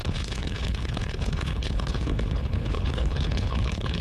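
Space Shuttle Columbia's twin solid rocket boosters and three main engines in full-thrust ascent: a steady deep rumble with constant crackling.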